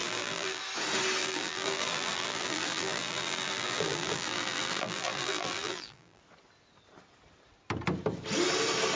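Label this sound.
cordless drill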